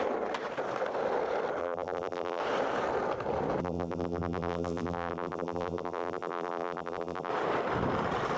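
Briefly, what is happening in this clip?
Skateboard wheels rolling over rough asphalt, a continuous rumbling roll with a few sharp clicks from the board.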